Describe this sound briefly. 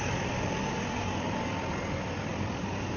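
Steady engine hum of heavy rail track-laying machinery.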